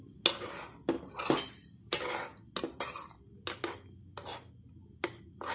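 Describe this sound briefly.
Steel spoon clinking and scraping against a white-coated frying pan while stirring thick curry gravy: about a dozen irregular taps and scrapes.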